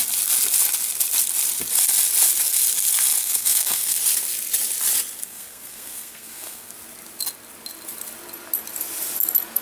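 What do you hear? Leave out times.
Watch packaging being unwrapped.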